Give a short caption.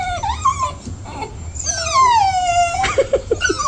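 Small dog whining.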